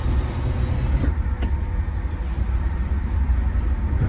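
Steady low road and tyre rumble inside the cabin of a moving Nissan Ariya electric SUV, with no motor noise and its pedestrian-warning noise generator not heard. A faint click comes about one and a half seconds in.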